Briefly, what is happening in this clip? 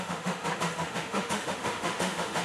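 Steam locomotive hauling a passenger train, its exhaust chuffing in an even, regular beat that grows steadily louder as it draws near.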